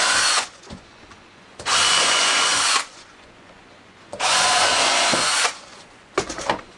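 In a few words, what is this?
cordless drill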